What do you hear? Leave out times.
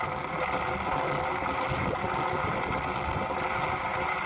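Wood rubbing and crackling continuously close to the microphone, full of small sharp clicks, over a steady drone.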